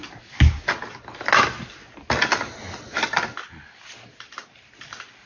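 Clicks, taps and knocks of hard plastic toy pieces being handled, with a low knock about half a second in and a sharper, louder knock about one and a half seconds in, then fainter scattered ticks.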